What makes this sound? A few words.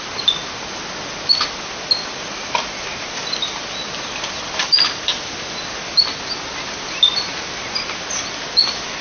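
animal call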